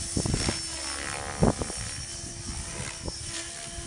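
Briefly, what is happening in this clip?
Mikado Logo 550 SX electric RC helicopter flying aerobatics.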